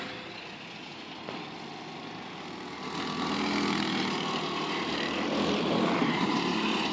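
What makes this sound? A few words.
go-kart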